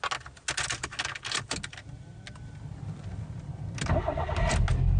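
Keys clicking and jangling at the ignition of a 1995 Nissan Almera. About three and a half seconds in, the starter cranks the engine, growing louder for over a second before breaking off suddenly. It is a cold first start after the car has stood over the winter since October.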